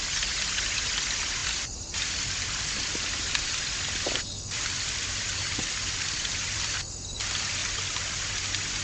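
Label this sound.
ambient noise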